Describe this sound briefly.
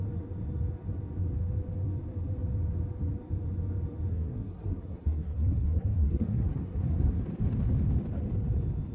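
Jet airliner engines heard from inside the cabin at a window seat over the wing: a steady deep rumble with a constant engine whine, the level shifting a few times.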